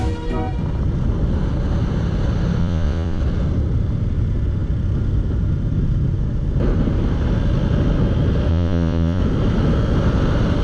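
Riding noise from a sport motorcycle at speed, heard from a camera mounted on the bike: wind rushing over the microphone with the engine running underneath.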